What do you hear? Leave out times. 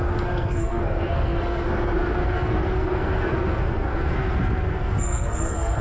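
Riding an EUY F6 electric bike: heavy wind and road rumble on the camera's microphone, with the motor's faint whine rising and falling slowly with speed.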